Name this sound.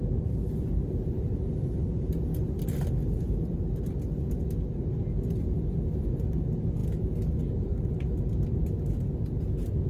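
airliner cabin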